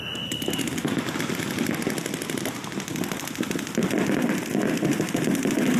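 Paintball markers firing in rapid strings, many shots a second, growing louder about halfway through. A steady high tone about a second long opens it.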